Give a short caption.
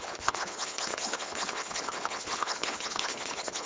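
Red hand-held ball pump inflating a rugby ball through an inflation needle.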